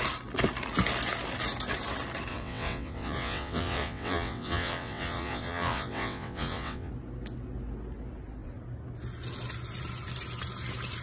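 Dry dog kibble being stirred by hand in a stainless steel bowl, many short clicks and rustles of pellets against the metal. After a short lull, a tap runs steadily over hands in the sink.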